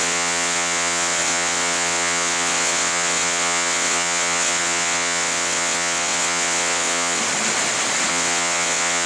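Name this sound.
rain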